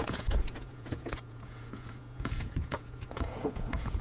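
Trading cards being handled in the hands: a run of light clicks and snaps as the cards are slid apart and squared up, with a soft low thump about half a second in.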